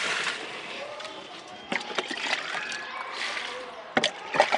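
Diluted jeevamrutham liquid manure sloshing and splashing as it is poured onto potted plants. A few sharp knocks, two close together near the end.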